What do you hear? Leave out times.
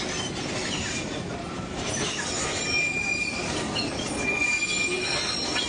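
Narrow-gauge tourist train running, heard from an open-sided car: a steady rumble of wheels on rail.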